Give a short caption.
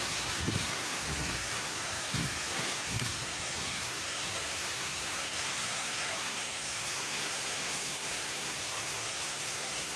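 Heavy rain pouring down in a windstorm: a steady, loud hiss of rain.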